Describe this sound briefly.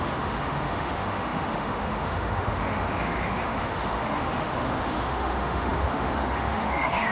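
Steady outdoor background noise with a low hum underneath and a few faint, short bird chirps scattered through it.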